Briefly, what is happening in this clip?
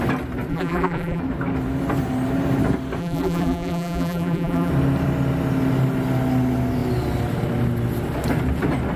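KATO HD512E crawler excavator's diesel engine running under load, heard from inside the cab. Its note swells and dips as the hydraulics work the arm and bucket, with a rising-and-falling hydraulic whine and scattered knocks.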